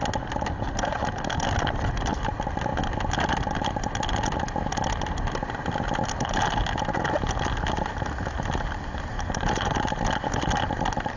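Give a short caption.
Tour speedboat's engine running at speed on the river, mixed with heavy wind buffeting on the microphone and water rushing past the hull.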